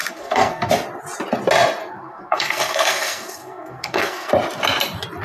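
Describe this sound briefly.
A spoon clinking and tapping against plastic spice containers and a ceramic bowl while spices are scooped onto raw chicken, in a string of short knocks and clicks.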